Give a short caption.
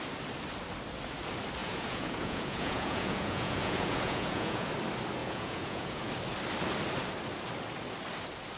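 Rough sea surf.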